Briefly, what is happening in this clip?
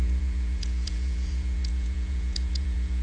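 Scattered light clicks and taps of a stylus on a pen tablet as words are handwritten, over a steady low electrical hum.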